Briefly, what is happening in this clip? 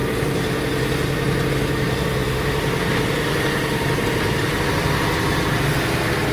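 Engine of the vehicle carrying the camera, running steadily at low speed, heard through the cab.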